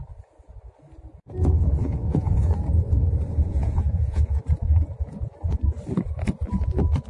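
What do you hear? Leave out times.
Heavy low rumble of a car's engine and tyres heard from inside the cabin on a narrow mountain road, with short pitched sounds scattered through it and a brief lull shortly past the two-thirds mark.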